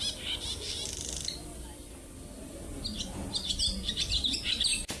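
Small bird perched on an overhead cable chirping in two runs of quick, high calls, with a gap of about a second and a half between them. A sharp click near the end.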